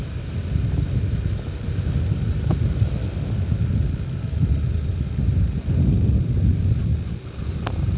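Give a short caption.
Old Honda CB150R single-cylinder motorcycle being ridden, its engine mixed with heavy wind buffeting on the microphone into a low, uneven rumble that swells and dips.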